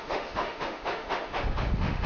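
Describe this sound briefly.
GWR 0-6-2T steam tank locomotive No. 5643 approaching under steam, its exhaust beats coming in a quick, even rhythm that grows louder as it nears.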